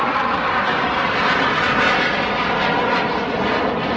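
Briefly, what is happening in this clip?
A jet aircraft flying past, its engine noise a continuous rushing sound.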